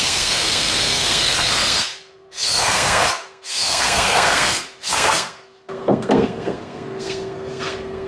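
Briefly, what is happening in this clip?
A compressed-air blow gun with a brass nozzle blows chips out of a mill vise.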